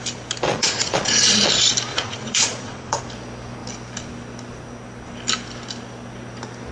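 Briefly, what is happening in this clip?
Clicks and light rattles from a plastic toy fire truck being picked up and handled.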